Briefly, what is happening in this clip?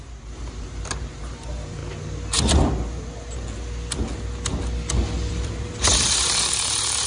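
Snap-on long-neck cordless ratchet motor triggered in two short bursts.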